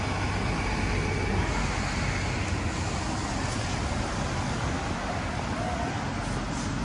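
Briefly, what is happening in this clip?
Street traffic led by a heavy motor vehicle running close by.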